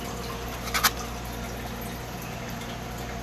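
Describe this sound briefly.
A steady low electrical hum.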